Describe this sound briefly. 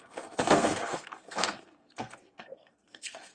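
Close-miked chewing and crunching of a mouthful of hot cocoa cereal with marshmallows in milk, with the clicks of a metal spoon in a glass bowl.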